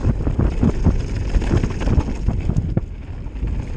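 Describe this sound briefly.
Wind buffeting the microphone over the running noise of a mountain bike descending a dirt trail: tyres on dirt and a dense, irregular rattle and knocking as the bike goes over bumps.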